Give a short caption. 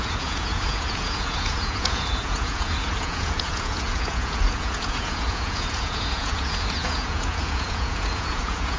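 Steady rain falling, with many individual drops ticking through it and a high chirping that comes and goes in the background.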